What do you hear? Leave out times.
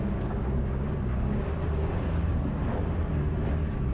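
Four-wheel-drive vehicle driving, its engine running at a steady pitch over tyre and road noise.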